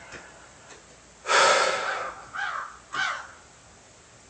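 A man's audible breath, a single heavy exhale about one and a half seconds in, followed by two short, faint sounds.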